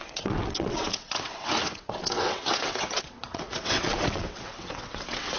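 Plastic wrapping and packing tape crinkling and crackling in irregular bursts as a taped cardboard parcel is handled, turned over and slit open with a small Gerber pocket knife.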